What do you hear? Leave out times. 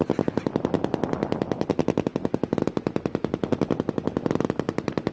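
Automatic machine-gun fire on a live-fire range.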